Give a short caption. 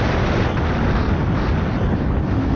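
Heavy wind noise buffeting a helmet-mounted microphone, over a 2020 TM 300 EN two-stroke dirt bike engine running under throttle.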